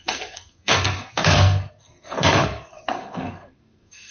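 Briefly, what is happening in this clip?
Plastic housing and glass top of an induction cooktop being handled: irregular knocks, clicks and scrapes as the top panel is lifted off and set down and the parts inside are worked on.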